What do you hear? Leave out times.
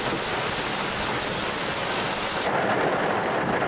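Heavy thunderstorm rain, a dense steady hiss.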